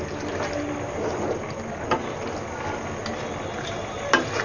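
Raw beef pieces sizzling in oil and spice paste in a steel pot as they are stirred, with a few light knocks of the spatula against the pot. The meat is being dry-fried (kosha) with no water added.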